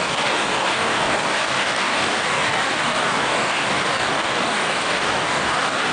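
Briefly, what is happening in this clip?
Steady rain falling, an even patter with scattered louder single drops landing close by.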